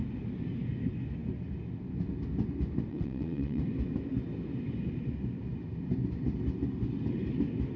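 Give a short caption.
SNCF Corail passenger coaches of an Intercités train rolling past along the platform with a steady rumble, the wheels clicking over the rail joints at irregular intervals.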